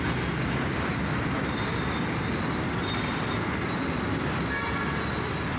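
Steady road traffic at a busy city junction: engines and tyres running together. Near the end a vehicle horn gives one short toot.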